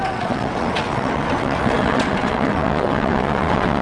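Battery-powered children's ride-on toy car driving away, its motor and hard plastic wheels making a steady rolling noise over the patio pavers, with a few faint clicks.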